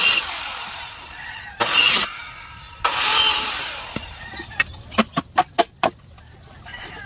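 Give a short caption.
A bolo knife striking and splitting a bamboo stick: a long run of sharp, irregular knocks.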